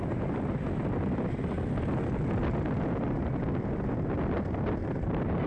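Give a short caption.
Steady wind rushing over the microphone together with the running noise of a moving open vehicle, a motorcycle tricycle, travelling at road speed.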